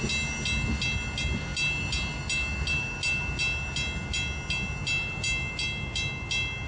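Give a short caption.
Railroad crossing bell ringing in fast, even strikes, while the rumble of the tail end of a CSX freight train passing over the crossing fades away.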